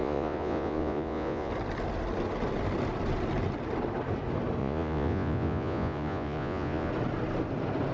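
Automatic car wash working over the car, heard from inside the cabin: a loud, steady rumble and swish of the wash brushes and water spray against the body and windows.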